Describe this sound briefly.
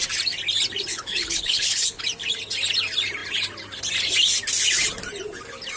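A flock of budgerigars chirping and chattering: a dense, high-pitched twittering that swells and fades without pause.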